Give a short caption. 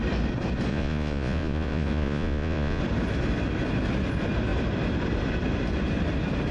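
Freight train cars rolling steadily past, a continuous rumble with the clatter of steel wheels over the rail joints.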